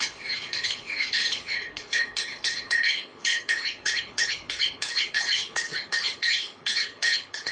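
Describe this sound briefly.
Metal spoon scraping the inside of a tin of coconut milk, scooping the last of it out into a pot, in fast runs of sharp strokes with two short pauses.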